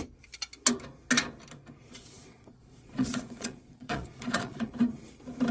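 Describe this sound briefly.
Ratcheting wrench clicking in quick bursts, stroke after stroke with short pauses, as it turns a brass valve fitting on boiler piping.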